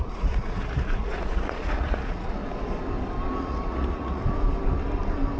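Riding noise from an electric mountain bike on a track: a steady rumble of tyres and wind on the microphone, with small knocks and rattles from the bike over the rough ground. A faint steady whine comes in about halfway through.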